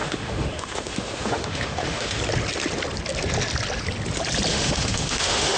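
Hooked rainbow trout thrashing and splashing at the surface of a flowing creek, loudest near the end, over a steady low rumble of wind on the microphone and the sound of the running water.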